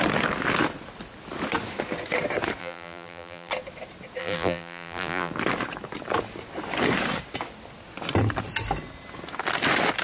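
Irregular rustling and light knocks, a dozen or so short bursts with quiet gaps between, as of gear being handled and moved about.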